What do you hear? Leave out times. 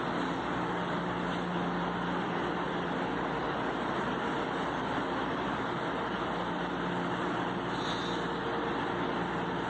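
São Paulo Metro train standing at the platform with its onboard equipment running in a steady hum that holds a few low tones.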